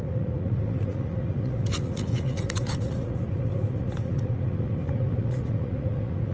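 A few light clicks and taps, bunched about one and a half to two and a half seconds in, as a clear jelly nail stamper is pressed onto a metal stamping plate to pick up a design. A steady low hum runs underneath.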